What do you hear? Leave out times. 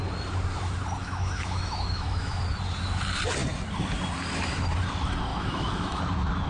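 Wind rumbling steadily on the microphone.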